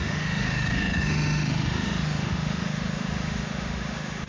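Motorcycle engine passing close by: it grows to its loudest about a second in, then fades as the bike rides away, dropping off suddenly near the end.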